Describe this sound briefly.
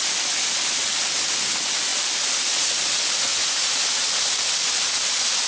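Waterfall pouring down a rock cliff and splashing onto the beach.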